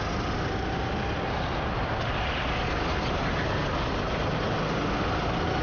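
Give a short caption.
Go-kart engine running at race speed, heard from a camera mounted on the kart, its pitch drifting up and down through the corners under a constant rush of noise.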